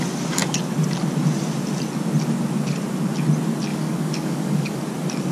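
Light, irregular clicks and ticks, about one or two a second, over a steady low hum: small handling noises from a spinning rod and reel on a plastic kayak as the angler twitches and retrieves a topwater lure.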